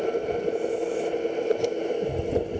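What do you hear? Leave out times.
Underwater sound heard through a diver's camera: a steady mechanical drone with irregular bubbling and fizzing spurts.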